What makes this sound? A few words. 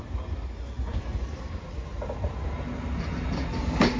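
tram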